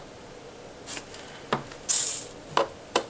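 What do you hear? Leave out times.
Small RC drift car parts being handled and fitted by hand: a scatter of light clicks and taps, about six, with two brief rustles in between.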